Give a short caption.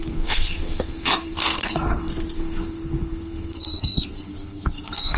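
Spinning reel being cranked.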